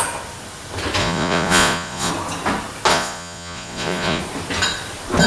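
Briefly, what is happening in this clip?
Mustard seeds and lentils frying in hot oil in a non-stick pan, with the seeds popping: roughly a dozen irregular sharp pops over a faint hiss.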